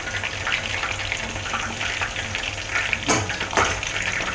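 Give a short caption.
Spice-braised chicken pieces deep-frying in hot oil in an aluminium wok: a steady, dense crackling sizzle, with a spatula stirring.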